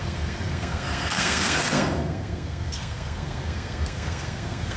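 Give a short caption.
Cordless impact wrench running in short bursts to tighten bolts on an aluminum frame brace.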